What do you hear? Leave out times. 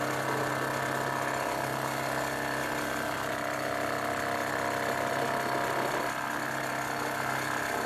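Hightex automatic pattern sewing machine stitching leather in a clamp frame, running at high speed as a steady, rapid mechanical chatter over a low hum.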